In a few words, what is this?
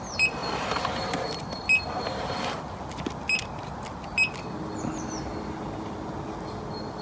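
remote control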